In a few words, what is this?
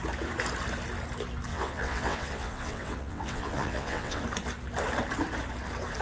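water splashing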